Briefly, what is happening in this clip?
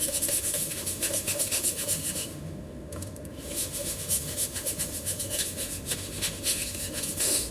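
Wire balloon whisk beating cream and milk in a ceramic bowl, its wires clicking rapidly against the bowl.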